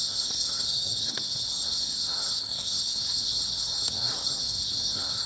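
Crickets and other insects trilling steadily at night in a continuous high-pitched chorus.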